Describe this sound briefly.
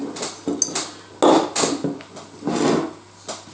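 Glass beer bottle and metal bottle opener being handled on a wooden table: a string of separate knocks and clinks.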